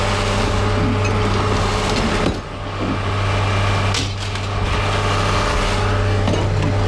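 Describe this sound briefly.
An engine idling steadily, with scattered knocks and clatter from wooden boards and metal being handled in a pickup bed.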